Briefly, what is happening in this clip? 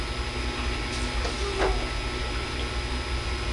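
Steady low background rumble.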